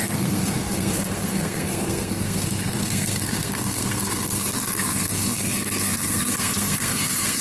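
Water pouring in a steady stream from a glass pitcher into a large glass jar of hawthorn berries and apple chunks, splashing onto the fruit and getting louder near the end.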